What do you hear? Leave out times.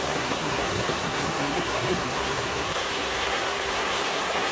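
Mountain stream tumbling down a small cascade over boulders, a steady rush of water.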